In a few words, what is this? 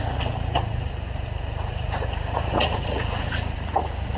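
jeep engine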